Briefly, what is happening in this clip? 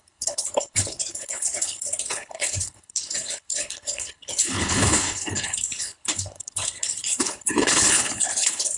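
Hand tools and small steel starter-motor parts handled on a workbench: light metallic clicks and clinks.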